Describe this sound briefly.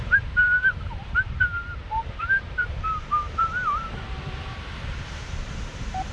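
Airflow rushing over the microphone in paraglider flight, a steady low rumble.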